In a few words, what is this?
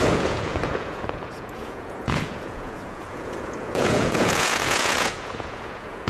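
fireworks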